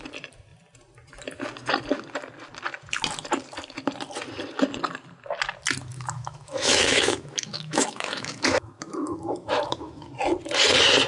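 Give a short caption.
Close-miked eating.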